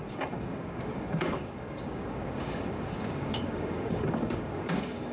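A handful of sharp knocks and clicks from someone handling gear around a motorcycle standing in a pickup bed. The loudest comes about a second in and another near the end, with a quick run of smaller ones just before it, over a steady background hiss.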